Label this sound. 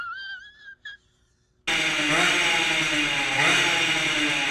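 moped engine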